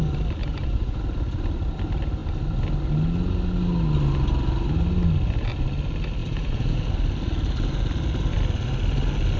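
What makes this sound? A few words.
motorcycle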